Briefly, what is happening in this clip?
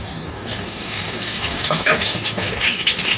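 Metal spoon scraping and clinking against a steel pot and a steel bowl as thick rice pudding (payesh) is ladled out, many small clicks over a steady hiss.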